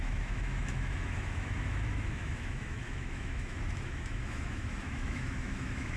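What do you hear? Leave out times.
Steady ambient background noise, a low rumble with a hiss over it and no distinct events.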